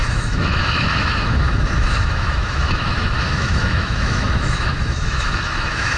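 Wind buffeting the microphone over the rushing wash of water along a Laser 2 sailing dinghy's hull, sailing fast in strong wind of up to 23 knots.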